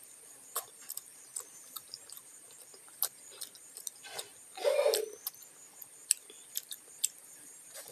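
Close-miked mouth sounds of a person eating chicken: scattered soft wet clicks and smacks of chewing, with one louder, longer mouth sound about four and a half seconds in.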